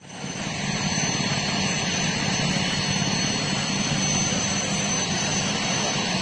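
Light helicopter's turbine engine running on the ground: a steady rush with a constant high-pitched whine.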